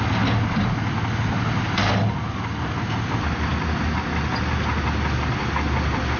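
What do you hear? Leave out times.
Heavy diesel earthmoving machinery running under load, steady throughout.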